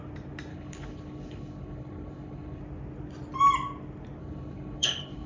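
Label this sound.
monkey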